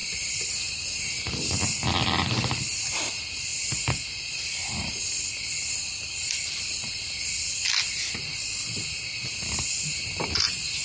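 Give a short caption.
Night insects in the forest.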